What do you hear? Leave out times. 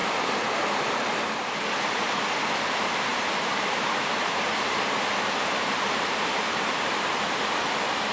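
River water pouring over a low weir, a steady rushing.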